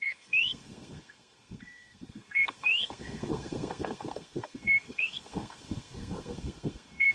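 A bird dog's beeper collar repeating a short beep followed by a quick rising chirp about every two seconds, the point-mode signal that the dog is standing on point. From about two and a half seconds in, boots swish through tall dry grass.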